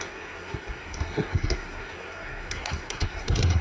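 Computer keyboard being typed on: scattered keystrokes at first, then a quicker run of clicks near the end.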